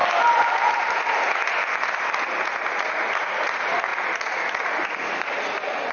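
Spectators clapping steadily after a table tennis point is won, with a few shouts of cheering at the start.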